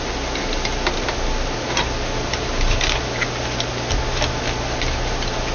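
Scattered, irregular small clicks and taps from hands handling a vintage tube radio chassis and its capacitor wire leads, over a steady hiss and a faint low hum.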